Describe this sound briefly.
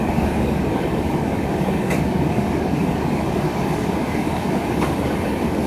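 Express passenger train of AC chair car coaches running through a station at speed. The wheels and coaches rumble steadily.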